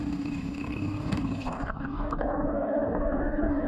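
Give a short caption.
Boat's outboard motor idling with a steady hum.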